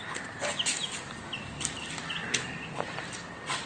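Young chickens (chicks) peeping, a string of short, high calls repeated throughout, with a few sharp clicks or taps between them.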